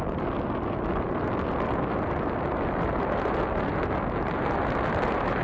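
Strong wind buffeting the microphone: a loud, steady, deep rush of noise.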